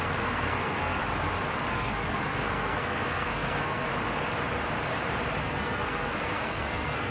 Barragem Picote, Portugal - Barragem do Picote, Portugal
Barragem do Picote, Portugal. Mapa Sonoro do rio Douro. Picote power plant. Douro River Sound Map.